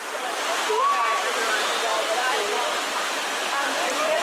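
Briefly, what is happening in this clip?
Water rushing steadily down a natural rock waterslide.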